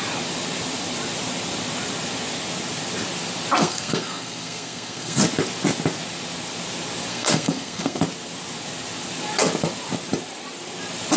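Sauce bottle shaken and knocked over a dish to get the sauce out: five bursts of two to four sharp knocks about every two seconds, starting about three and a half seconds in.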